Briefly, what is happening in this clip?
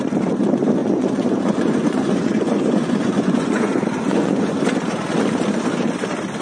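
A small engine running steadily at an even speed, a continuous low rumble with no changes.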